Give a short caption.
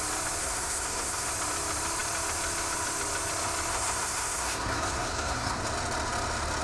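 Electric belt sander running steadily while a steel clipper blade is ground on its abrasive belt.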